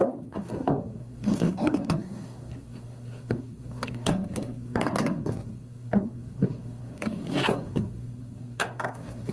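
Coiled HVAC charging hoses with brass end fittings being handled and laid on a table: about a dozen scattered light thunks and knocks at irregular intervals.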